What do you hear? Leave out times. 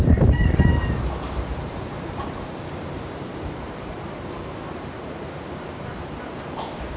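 Chickens in wire show cages, with a rooster crowing.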